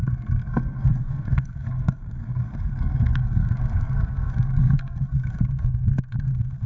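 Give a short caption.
Mountain bike riding over a dirt trail, heard from a camera mounted on the bike: a steady loud rumble with frequent sharp rattles and clicks as the bike jolts over bumps.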